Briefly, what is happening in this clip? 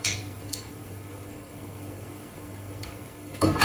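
Metal bonsai tools and wire clinking and clattering against the countertop as they are handled.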